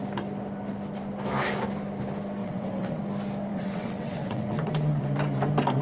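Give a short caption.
Steady low electrical hum from a Philips 21PT2215 CRT television under repair, which keeps dropping to standby.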